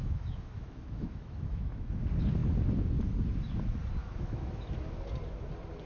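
Wind buffeting the microphone: a loud, uneven low rumble that swells and eases.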